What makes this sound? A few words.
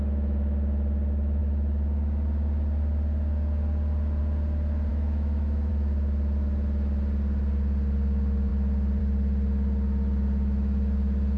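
boat engine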